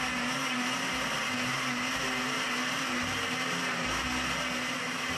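Countertop blender running steadily, blending ice cubes with orange juice, egg, vanilla and honey into an Orange Julius.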